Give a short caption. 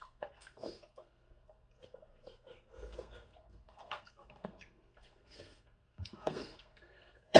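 A man eating noodles with chopsticks from a plastic takeout bowl: scattered small clicks and chewing noises, broken by a few coughs.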